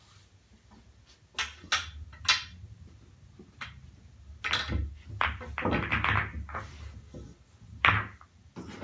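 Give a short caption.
Pool balls clacking off the cue ball and dropping into the pockets of a bar-style pool table, with long rumbles as they roll through the table's ball-return channel.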